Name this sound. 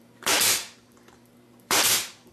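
nail gun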